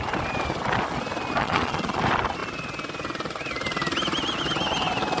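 Light helicopter climbing away just after lift-off, its main rotor beating steadily.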